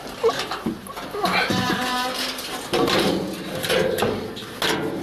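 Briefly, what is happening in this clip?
A domestic cat yowling.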